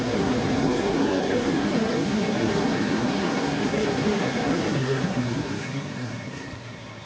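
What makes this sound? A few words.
forklift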